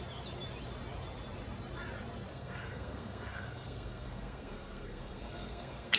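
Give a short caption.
Outdoor ambience.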